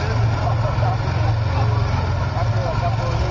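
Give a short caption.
Several combine harvester engines running loud and steady as the machines ram and shove each other in a demolition derby.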